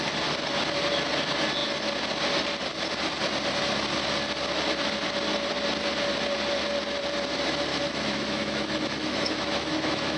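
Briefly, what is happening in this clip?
Steady engine and road noise inside a moving city bus, with a constant tone running through it.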